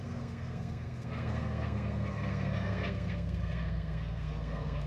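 Propeller-driven Yakovlev Yak-3UTI fighter's piston engine droning steadily through a flying display pass, growing louder about one and a half seconds in.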